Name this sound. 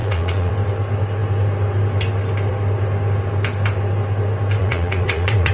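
fume hood fan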